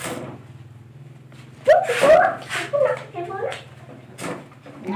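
Large knife chopping meat on a wooden log chopping block: a few sharp chops, spaced a second or more apart. A voice sounds briefly in the middle and is the loudest thing.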